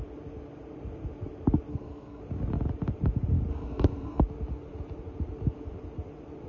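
Steady low hum with low irregular thumps, busiest about two to three seconds in, and a few sharp clicks.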